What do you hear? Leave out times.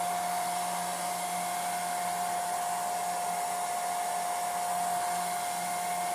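Handheld hair dryer running continuously: a rush of blowing air with a steady whine, the level rising and falling a little as the dryer is turned about.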